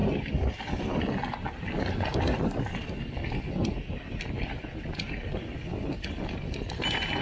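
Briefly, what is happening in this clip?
Mountain bike riding a rough dirt trail.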